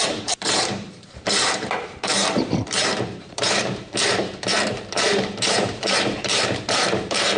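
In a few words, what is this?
ratchet wrench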